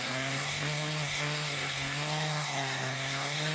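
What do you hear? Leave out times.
Chainsaw ripping lengthwise through a log in a home-made milling jig, running steadily at full speed under load, its pitch wavering slightly with the cut.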